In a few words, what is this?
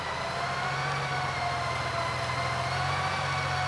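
motorcycle engine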